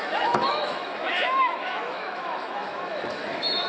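Wrestling shoes squeaking on the mat during a scramble, as short high squeals, with shouting from coaches and spectators echoing in a large hall. One sharp slap comes about half a second in.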